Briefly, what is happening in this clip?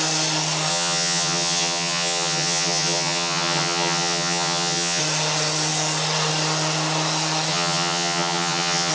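Dexter Power 230 W random orbital sander with a 125 mm disc running while sanding a wooden log: a steady motor hum under the hiss of abrasive on wood.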